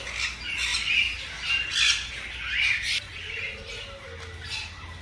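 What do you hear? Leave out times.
Newborn hamster pups squeaking: many short, high-pitched squeaks in irregular clusters.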